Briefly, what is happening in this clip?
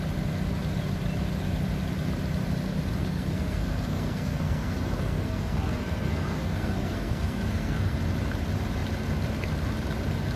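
A steady low mechanical hum from a running motor, holding an even drone without change.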